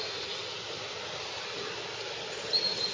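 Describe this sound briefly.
Common kingfisher calling: two short bouts of high, thin, piercing whistles, each a few sharp notes that drop steeply in pitch, over a faint steady hiss.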